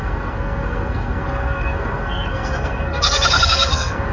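A goat bleats once about three seconds in, a quavering call lasting about a second.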